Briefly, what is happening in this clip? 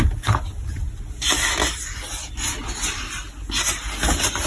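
Pages of a large picture book being turned and smoothed flat by hand: faint paper rustling and swishing swipes, several times over.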